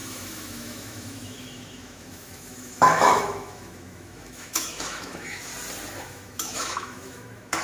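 Water poured from a steel bowl into an iron kadai of chicken curry, a steady splashing pour. About two and a half seconds in there is one loud metal clank. After it a metal spatula knocks and scrapes against the pan several times as the curry is stirred.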